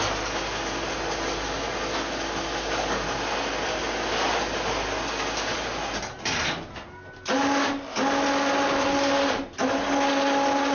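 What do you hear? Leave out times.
An electric motor whirring.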